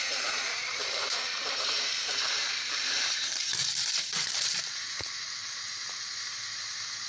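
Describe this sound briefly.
Small electric motors and plastic gears of battery-powered toy trains whirring and buzzing as the trains lie on their sides with wheels spinning.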